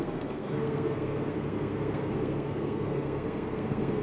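Semi truck's diesel engine idling, heard from inside the cab: a steady hum that grows a little stronger about a second in.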